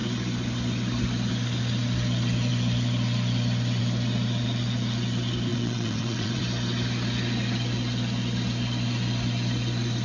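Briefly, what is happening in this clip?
Reef aquarium equipment running: a steady low pump hum with a soft hiss of water circulation above it.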